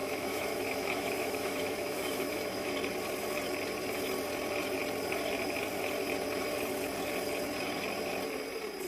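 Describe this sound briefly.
Wood lathe running at steady speed with a bowl spinning on it: an even motor hum with a steady whine.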